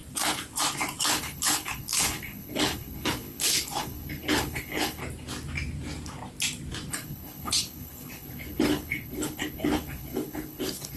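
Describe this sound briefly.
Close-miked chewing and wet mouth smacks of someone eating beef curry with rice.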